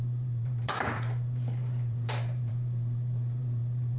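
Two sharp clacks from a Zuru X-Shot foam-dart blaster being worked and fired, about a second and a half apart, the first with a dull thump under it, over a steady low hum.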